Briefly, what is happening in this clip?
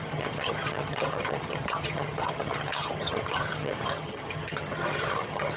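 Close-miked chewing of chicken curry and rice eaten by hand: irregular wet smacks and clicks of the mouth, with fingers squishing rice into gravy on a steel plate.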